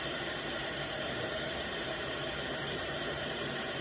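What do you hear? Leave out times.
Kitchen faucet running a steady stream into a stainless steel pot in the sink, filling it with water.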